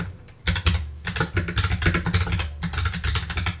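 Typing on a computer keyboard: a quick run of keystrokes starting a little under a second in and lasting about three seconds.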